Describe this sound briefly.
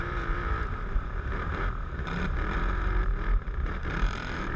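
Twin-engine dirt kart running at racing speed, heard from onboard. The engine pitch climbs under acceleration and drops as the driver lifts for corners, several times over.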